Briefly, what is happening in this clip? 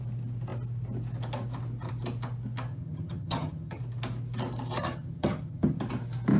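Scattered small clicks and knocks of plastic cases and cable plugs being handled and pushed into the rear ports of an opened Amiga 500.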